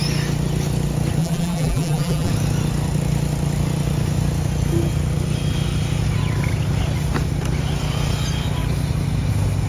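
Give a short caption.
Electric 1/10-scale short course RC trucks racing on a dirt track, their motors giving faint high whines that rise and fall as they pass. A steady low hum runs underneath and is the loudest sound.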